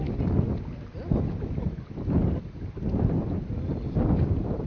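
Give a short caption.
Wind buffeting the camera microphone, a low gusty rumble throughout.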